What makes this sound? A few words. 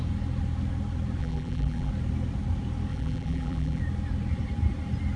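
outdoor ambience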